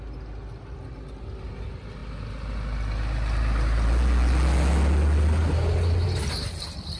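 A UD Trucks diesel cargo truck drives up a brick-paved road and passes close by. Its engine drone and tyre noise swell to loudest about three and a half to five and a half seconds in, then fall away, with a hiss near the end.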